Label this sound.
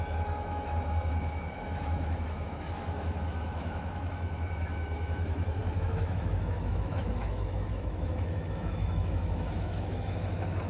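freight train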